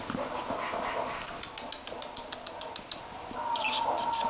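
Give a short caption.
Two puppies play-wrestling on a wooden floor: soft scuffling with small whimpering vocal sounds.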